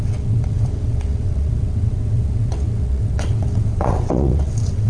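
A knife blade slitting the seal on a cardboard phone box. Faint small ticks and scrapes come first, then two sharper scrapes about four seconds in, over a steady low hum.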